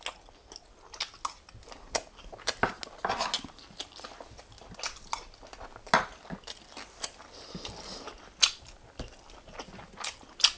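A person eating a spicy beef bone-marrow dish, close-miked: wet chewing and biting with frequent sharp smacks and clicks.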